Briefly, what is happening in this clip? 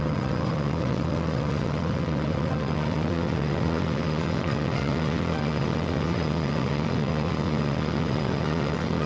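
Speedboat engine running steadily under way, a constant low drone, with water rushing and churning in the wake along the hull.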